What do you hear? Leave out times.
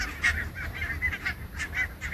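A large flock of barnacle geese calling: a dense, continuous chorus of many short, overlapping honks.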